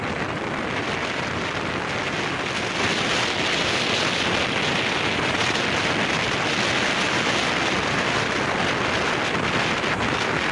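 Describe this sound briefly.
Wind rushing over the microphone on a moving motorcycle, mixed with road and engine noise.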